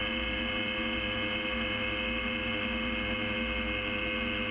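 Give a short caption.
Gyrocopter engine and propeller running steadily at constant power, a loud unbroken drone of many steady tones.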